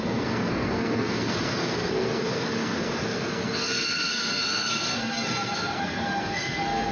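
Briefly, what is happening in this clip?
R160 subway trains running through an underground station, the wheels and cars making a loud, steady rumble.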